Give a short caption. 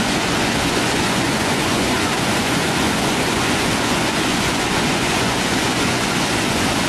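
Chagrin Falls in heavy, muddy high water: a loud, steady rush of water pouring over the ledge and crashing into the pool below, unchanging throughout.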